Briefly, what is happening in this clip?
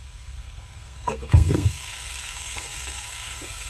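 Pieces of marinated chicken going into a hot wok of masala.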